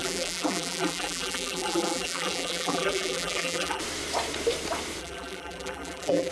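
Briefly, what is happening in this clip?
Kitchen tap running into a steel bowl, filling it with water to thaw frozen chicken, with a few sharp knocks and clinks of the bowl and dishes.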